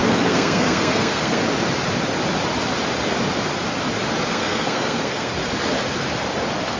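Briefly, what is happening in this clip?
Sea waves washing against shoreline rocks in a steady rush, with wind on the microphone. The noise swells in a few louder surges.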